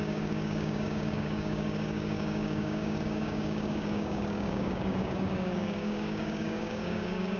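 Quadcopter's electric motors and propellers humming steadily as it flies, recorded by the camera on the airframe, over a rush of noise. The pitch of the hum wavers and shifts in the last few seconds as the throttle changes.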